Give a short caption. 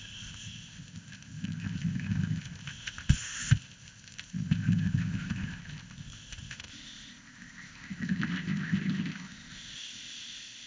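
Scuba diver breathing through a regulator underwater.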